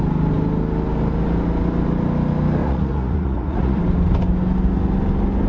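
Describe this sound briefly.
1978 Ford Mustang II King Cobra's engine heard from inside the cabin, pulling through the gears of its four-speed manual.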